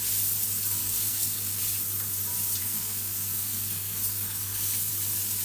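Sliced carrots and baby corn sizzling in oil in a nonstick frying pan as they are turned with a spatula, over a steady low hum.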